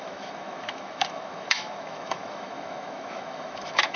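Light clicks and taps of fingers handling the plastic casing of an external DVD drive, a few scattered ones and a short cluster near the end, over a steady background hiss.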